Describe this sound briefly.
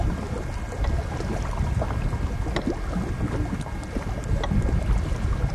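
Water splashing and trickling in small scattered sounds around a small boat, over a low steady rumble.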